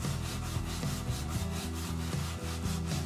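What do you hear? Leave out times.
Abrasive cloth strip pulled rapidly back and forth, shoe-shine style, around a cricket bat's cane handle, a fast, steady rubbing of grit on wood. Later, sandpaper is rubbed by hand over the bat's willow shoulder.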